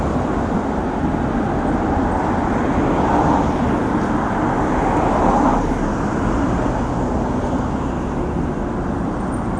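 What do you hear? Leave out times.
City street ambience: a steady rumble of road traffic, swelling several times as vehicles pass.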